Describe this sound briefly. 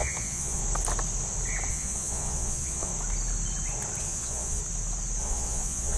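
Steady high-pitched drone of insects.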